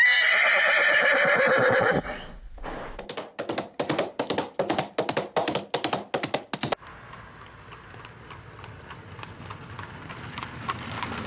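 A horse whinnies for about two seconds. Quick clip-clop of hooves follows, at about four beats a second. A little after halfway the hoofbeats turn softer and then slowly grow louder again.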